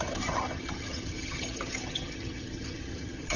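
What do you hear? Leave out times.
Potato sticks frying in hot oil in a frying pan, a steady sizzle, with short knocks and scrapes of a metal skimmer as the fries are lifted out and dropped into a bowl.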